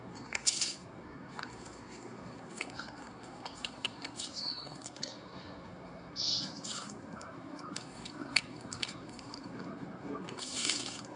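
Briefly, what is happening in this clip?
Dry leaf litter and loose soil rustling and crackling in short, irregular bursts as a lesser Japanese mole pushes and burrows through it.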